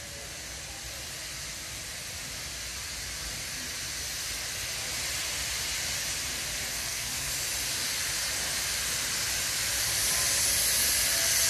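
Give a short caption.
LNER Class A3 Pacific steam locomotive 60103 Flying Scotsman running into the station with its train, a steady hiss of steam growing louder as it approaches and levelling off as it comes alongside.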